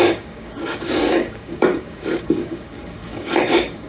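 Kitchen knife cutting raw peeled potatoes on a wooden cutting board: a few slow, separate cuts, each a short scrape through the potato ending in a sharp knock of the blade on the wood.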